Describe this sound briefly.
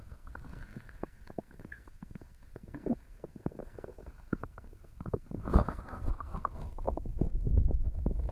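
A hungry human stomach growling and gurgling on an empty stomach after exercise: a string of irregular gurgles and rumbles.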